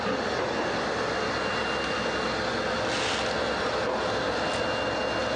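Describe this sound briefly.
Steady whooshing hum of the International Space Station's cabin ventilation fans and equipment.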